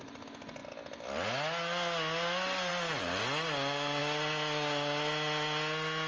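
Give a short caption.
Husqvarna 357XP two-stroke chainsaw running quietly.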